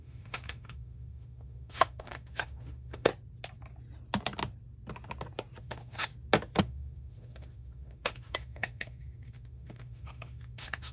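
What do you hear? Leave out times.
Paper crafting at a tabletop: scattered clicks and taps of small tools and paper pieces being handled and set down, with light paper scratching and rustling, over a steady low hum.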